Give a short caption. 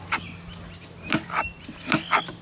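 Kitchen knife chopping through food onto a chopping board.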